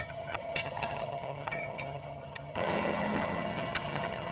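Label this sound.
hammer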